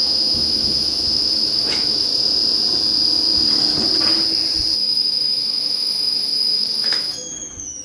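A steady high-pitched whine, with a few dull knocks as a heavy half log of wood is handled on the coring machine. About seven seconds in, the whine slides down in pitch and fades away.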